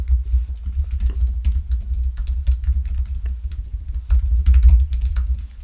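Typing on a computer keyboard: a quick, irregular run of keystrokes as a sentence is typed out.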